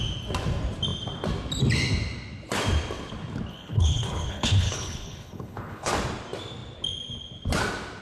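Badminton rally: rackets striking the shuttlecock roughly once a second, with sneakers squeaking and feet thudding on a wooden gym floor between the shots.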